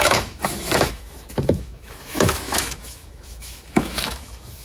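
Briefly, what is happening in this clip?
Hands handling and fitting small parts: irregular clicks, taps and short scrapes.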